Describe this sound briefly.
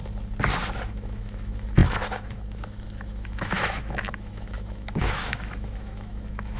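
Re-formed blocks of gym chalk crumbling and crunching as hands squeeze them into powder: about six soft crunches, two of them with a sharper thud, over a steady low hum.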